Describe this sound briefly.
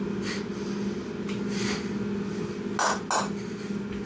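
A pair of kettlebells clanking against each other during slow repetitions of the double-kettlebell clean and jerk. Each rep gives a sharp double clank.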